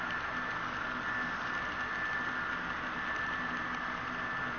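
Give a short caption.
HO scale model freight train running past, giving a steady engine-like drone with a constant high whine. It grows slightly quieter as the locomotives draw away and the long string of hopper cars rolls by.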